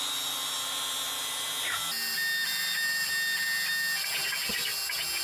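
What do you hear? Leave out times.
DeWalt router spindle on a hobby CNC machine running with a steady high whine.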